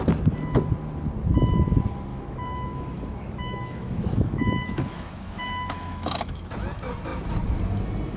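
Dashboard warning chime of a Subaru Legacy beeping about once a second, five times, with clicks and handling knocks around it. About two-thirds through comes a short clatter as the ignition is switched on.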